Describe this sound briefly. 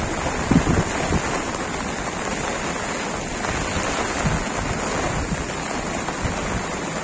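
Floodwater rushing across a road: a steady, noisy rush of moving water.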